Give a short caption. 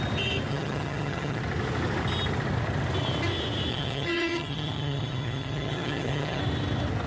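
Diesel engines of ACE Hydra pick-and-carry cranes running steadily during a lift.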